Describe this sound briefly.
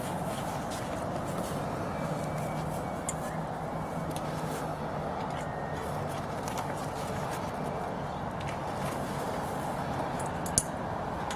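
Steady outdoor background noise with a few light clicks and knocks from awning poles being handled and fitted into the canvas.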